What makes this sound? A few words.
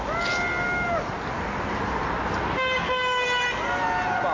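car horn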